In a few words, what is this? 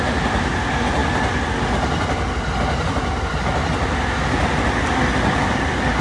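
level crossing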